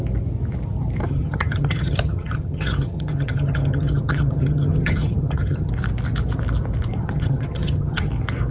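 A cat crunching and chewing a freeze-dried minnow, a run of short, irregular crunches starting about a second in.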